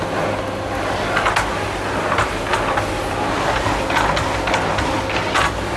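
Canister vacuum cleaner running with a steady whine and rushing air. A few sharp clicks sound over it, about one and a half, two and a half, four and five and a half seconds in.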